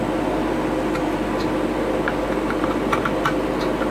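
Small screwdriver turning screws into a 3D-printed plastic case: scattered faint clicks and ticks, with a cluster of sharper clicks about three seconds in.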